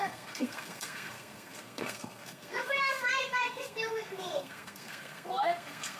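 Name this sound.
child voice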